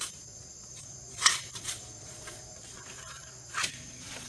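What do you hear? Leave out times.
Bamboo being worked by hand for a shelter.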